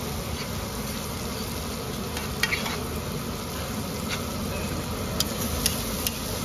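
Chickpea curry sizzling on a large flat iron griddle as a spatula stirs and scrapes through it, with a few sharp clicks of the spatula on the pan.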